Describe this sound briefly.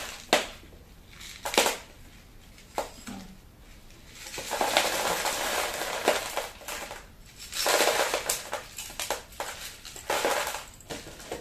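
Granular Lechuza PON mineral substrate crunching and rattling as a plant's root ball is worked loose from its pot and the grains fall into a bowl.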